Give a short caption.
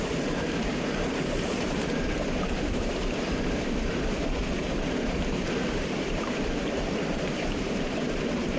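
Wind buffeting the phone's microphone outdoors: a steady rushing noise with a gusty low rumble, and a couple of faint clicks.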